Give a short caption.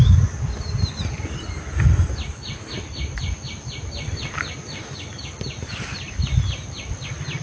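Rural outdoor ambience: long runs of fast, evenly repeated high chirping, over a steady thin high whine.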